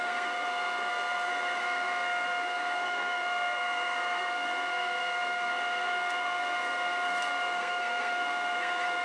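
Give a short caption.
Steady machine whine from the workshop's dust collection, sped up to double speed so its pitch is raised an octave, with a few faint clicks.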